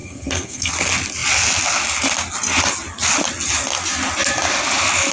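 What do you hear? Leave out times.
Raw, uncooked basmati rice being crunched and chewed close to the microphone: sharp, irregular crackling crunches.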